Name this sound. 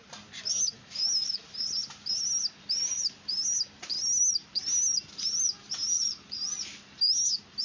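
pigeon chick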